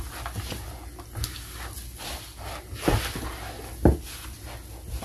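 Hands kneading and pressing bread dough in a bowl: irregular soft thumps and rubbing, with two louder thumps about three and four seconds in.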